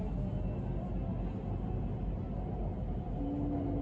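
A Bangkok BTS Skytrain carriage running along the elevated line, heard from inside the car as a steady rumble of wheels and motors. A short steady hum joins near the end.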